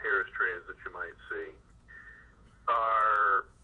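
A man lecturing: speech in the first second and a half, then a long drawn-out vowel about three seconds in.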